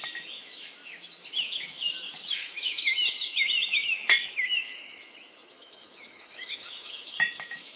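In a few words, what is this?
birds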